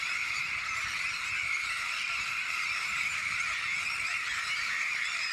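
A Sandwich tern colony with many birds calling at once, in a dense, unbroken chorus of overlapping calls that holds steady throughout.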